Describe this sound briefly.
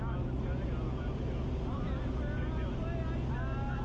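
Single-engine propeller plane's engine running steadily, heard inside the cabin in flight.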